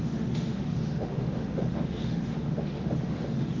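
Steady low hum of room noise with faint, irregular taps and strokes of a dry-erase marker writing on a whiteboard.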